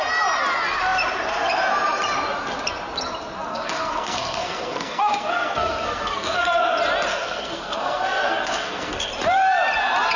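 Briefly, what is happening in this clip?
Sports shoes squeaking on a wooden indoor court floor, many short squeals overlapping, with sharp racket hits on the shuttlecock.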